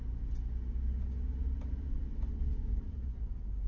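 Car interior noise while driving slowly over a rough, damaged road: a steady low rumble of engine and tyres, the engine pitch rising slightly in the middle, with a few light knocks.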